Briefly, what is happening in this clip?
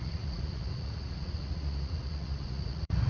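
Outdoor ambience.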